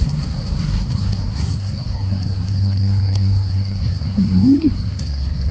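Insects in the forest giving one steady, unbroken high-pitched drone. A brief low sound rises and falls about four and a half seconds in.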